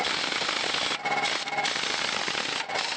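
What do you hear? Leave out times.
Electric angle grinder running and grinding metal: a steady high whine over a harsh grinding noise.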